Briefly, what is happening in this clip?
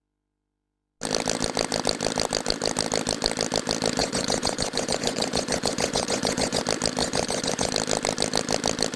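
A 25cc horizontally opposed four-stroke model engine (L C Mason's Mastiff) running steadily, a fast, even stream of firing pulses.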